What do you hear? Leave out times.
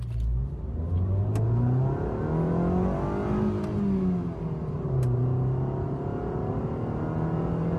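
A 2014 Mazda2's 1.5-litre four-cylinder engine heard from inside the cabin under full throttle.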